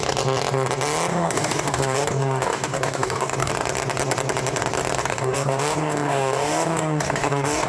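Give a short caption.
Audi 80 2.0 engine revved repeatedly while standing.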